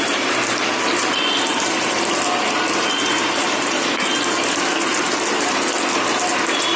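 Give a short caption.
Bitter gourd tamarind curry simmering in an open pan: a steady, faint bubbling with a few small pops.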